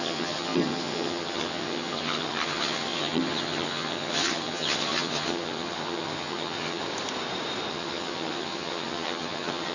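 Steady rushing outdoor background noise with a thin high steady whine, broken in the first half by a few sharp knocks and clatters of old wooden planks being shifted and handled.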